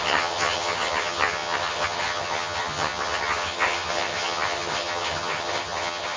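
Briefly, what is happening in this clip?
Audience applauding, a dense patter of many hands clapping.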